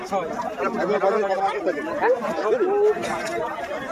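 Several people talking over one another: conversational chatter.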